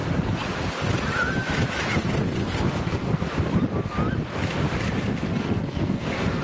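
Surf washing and breaking close by, with heavy wind buffeting the microphone. A few faint, wavering high calls sound over it about half a second in and again around two and a half to three and a half seconds in.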